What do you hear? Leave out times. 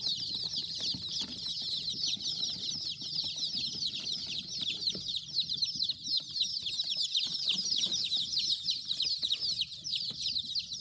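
A flock of desi (native Indian breed) chicks peeping nonstop, many short high-pitched chirps overlapping into a dense chorus.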